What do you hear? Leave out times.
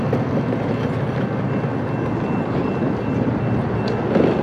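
A Metra commuter train, hauled by an F59PHI diesel locomotive, rolling away down the track: a steady rumble of wheels on rail and engine fading into the distance.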